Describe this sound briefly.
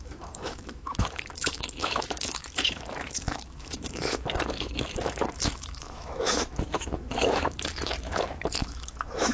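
Close-miked chewing of ramen noodles from budae-jjigae (Korean army stew): a string of small, irregular wet mouth clicks and smacks.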